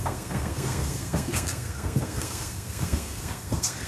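Rustling and creaking as a person moves from lying to sitting on a padded exam table, with a few small knocks along the way.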